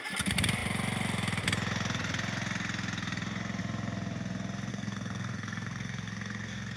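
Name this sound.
lawn mower engine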